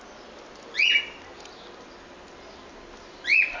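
A short, high whistle-like animal call that holds briefly and then drops in pitch, heard about a second in and again near the end.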